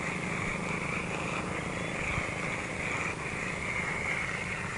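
Steady low outdoor rumble with a constant faint hiss above it; no single event stands out.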